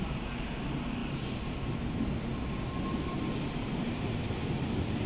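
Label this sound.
train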